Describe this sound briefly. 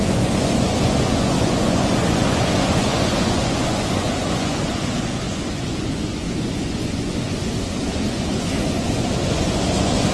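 Ocean surf.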